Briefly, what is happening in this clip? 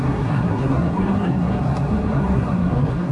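Auto-rickshaw engine running, heard from inside the passenger cab in city traffic.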